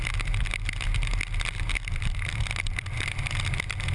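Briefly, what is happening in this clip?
Harley-Davidson motorcycle's V-twin engine running steadily at highway cruising speed, its low rumble mixed with constant wind and rain noise.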